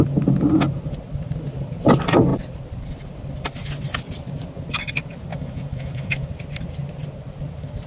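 Small clicks and knocks of metal fountain pen parts being pressed together in a pen press and handled, with a sharper double click about two seconds in, then faint ticks.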